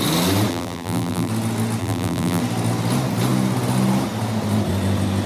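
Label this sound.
tractor engine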